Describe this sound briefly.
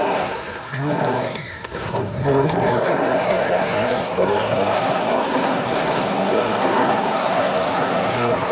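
Mercedes-Benz C-Class engine revving hard, its pitch climbing and dropping again and again, while the rear tyres spin and squeal through a smoky burnout drift.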